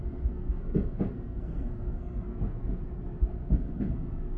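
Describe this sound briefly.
Electric train running on the Hakone Tozan Railway, heard from inside the front car: a steady rumble of wheels on the track with a constant hum.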